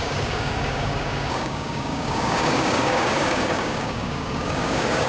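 Suburban's engine idling steadily, with the sound shifting about one and a half seconds in.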